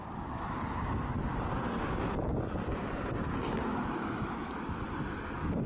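A sedan driving past close by, its tyre and engine noise swelling as it approaches and easing as it drives away, with wind rumbling on the microphone.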